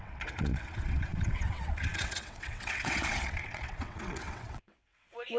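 Scattered knocks and clattering over a noisy background. After a brief silence near the end, a toddler's voice comes in, rising in pitch.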